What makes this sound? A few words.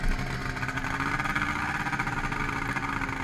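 snowmobile engine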